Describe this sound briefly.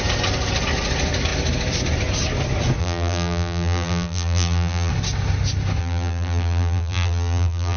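Engines of lowered cars and mini-trucks rolling slowly past at low speed, a steady deep exhaust rumble.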